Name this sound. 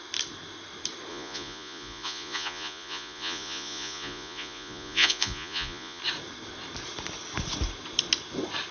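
clicks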